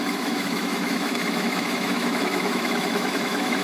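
Shop Fox M1018 metal lathe running steadily under power feed, its carbide bit turning down a spinning piece of oak.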